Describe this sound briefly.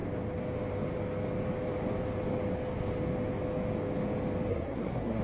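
Motorcycle riding noise, engine and wind together, as a steady drone with one even tone held throughout.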